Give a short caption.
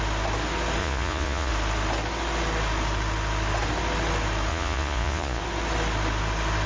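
REED A30HP concrete line pump running steadily as it pumps pea-gravel concrete fed into its hopper.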